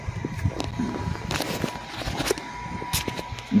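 Handling noise from multimeter test leads and speaker wires being moved: scattered clicks and short rustles, busiest in the middle, over a faint steady high whine.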